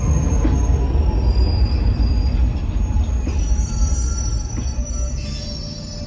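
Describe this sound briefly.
Mont-Blanc Express electric train pulling into the platform: a loud low rumble with high-pitched wheel squeals as it slows.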